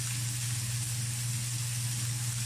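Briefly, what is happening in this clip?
Ground pork with tomato and onion sizzling in a non-stick wok, with scattered small pops, over a steady low hum.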